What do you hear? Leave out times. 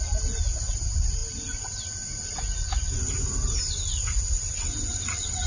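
Insects shrilling in a steady, high continuous chorus, with many short quick chirps over it and a low rumble underneath.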